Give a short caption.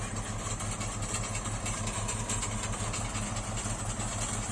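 Old dump truck's engine running steadily while its hydraulic hoist tips the bed loaded with crushed stone.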